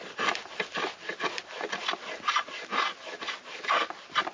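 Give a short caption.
A small Arno drawknife with a slightly curved blade shaving the inner bark off a dried Douglas fir branch. The sound is a run of short, repeated scraping strokes of steel on wood.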